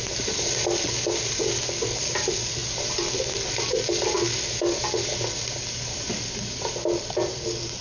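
Carrots, celery and onion sizzling as they sauté in an aluminium stock pot, stirred with a wooden spoon that knocks irregularly against the pot, each knock ringing briefly.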